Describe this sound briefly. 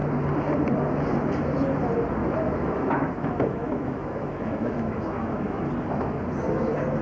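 Indistinct chatter of many students talking at once in a classroom, over a steady low hum, with a few sharp knocks.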